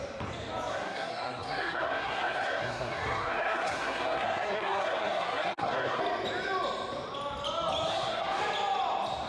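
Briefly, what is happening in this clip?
Several voices talking and calling out in an echoing gymnasium, with a basketball bouncing on the hardwood court now and then.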